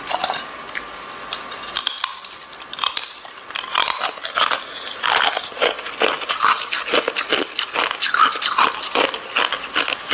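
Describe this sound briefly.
Hard frozen ice being bitten and chewed: many sharp, irregular crunches.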